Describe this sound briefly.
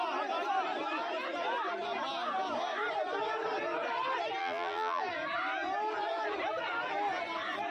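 Crowd of men talking over one another in a heated argument: a dense, steady babble of overlapping voices.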